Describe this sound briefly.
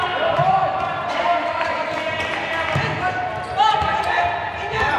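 Voices shouting and calling out, some calls drawn out, echoing in a large sports hall. Beneath them come the short thuds of a futsal ball being kicked and bouncing on the hard court floor.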